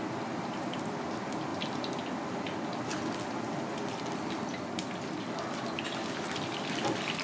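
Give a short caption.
Battered razorfish pieces deep-frying in hot oil, a steady sizzle with fine crackling.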